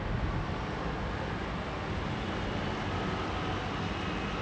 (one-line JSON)
{"title": "Sec., Beitou Rd., 北投區, Taipei City - Train travel through", "date": "2015-07-30 19:18:00", "description": "Train travel through\nZoom H2n MS+XY", "latitude": "25.13", "longitude": "121.50", "altitude": "12", "timezone": "Asia/Taipei"}